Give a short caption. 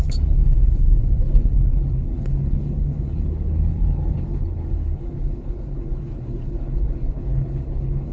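A Mazda3 driving, heard from inside the cabin: a steady low rumble of engine and road noise.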